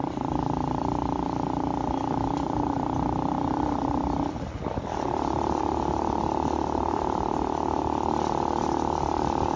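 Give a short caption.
Motorcycle engine running steadily under way, heard from the rider's seat.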